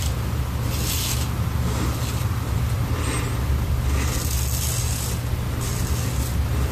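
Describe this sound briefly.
Blackbird double-edge safety razor scraping through stubble on the neck in a run of faint, short, irregular strokes, over a low steady hum.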